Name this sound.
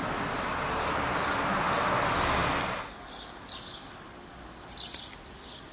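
hiss and bird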